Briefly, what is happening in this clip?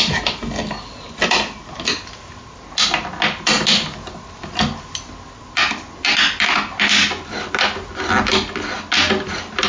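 T-handle Allen key tightening machine screws into the metal threaded inserts of a wooden chair frame: a run of irregular clicks and small metal-on-metal scrapes as the key is turned and re-seated in the screw heads, stroke after stroke.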